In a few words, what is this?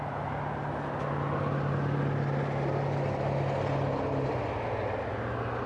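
outdoor rumble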